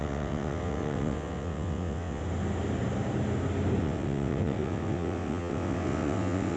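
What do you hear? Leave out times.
HST departure.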